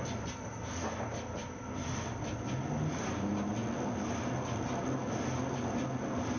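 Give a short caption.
Automatic reel-fed punching machine running as it punches a reel of PE-coated paper-cup board: a steady mechanical drone with repeated clicking and clatter.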